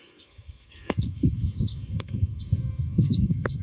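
Outdoor field ambience: faint short bird chirps and a thin steady high tone over an irregular low rumble on the microphone that sets in about half a second in, with a few sharp clicks.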